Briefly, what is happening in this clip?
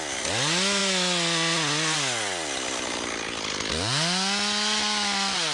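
Stihl top-handle chainsaw cutting limbs, revved up and let back down in a series of short bursts.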